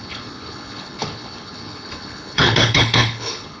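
A spatula knocking against a metal saucepan of curry as it is stirred: two faint taps, then a quick run of five or six sharp knocks about two and a half seconds in.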